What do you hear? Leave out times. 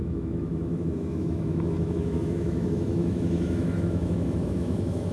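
Several racing motorcycles running on a circuit, their engines droning at a steady high pitch as they lap.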